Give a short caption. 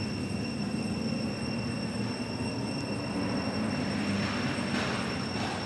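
A steady high-pitched drone of forest insects runs throughout. Over it come a few brief squealing calls, from long-tailed macaques.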